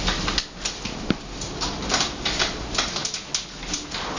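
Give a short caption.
Paper bag crinkling and rustling in irregular crackles and clicks as it shifts on a crawling person's head, with scattered knocks and shuffling of hands and knees.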